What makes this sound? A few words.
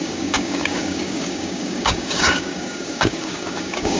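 knocking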